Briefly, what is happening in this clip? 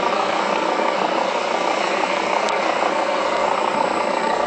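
Steady engine hum at a constant level, with no change in speed.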